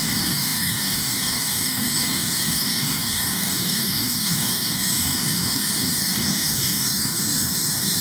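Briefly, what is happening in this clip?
A steady, unchanging hiss with a low rumble beneath it, with no separate knocks or clanks.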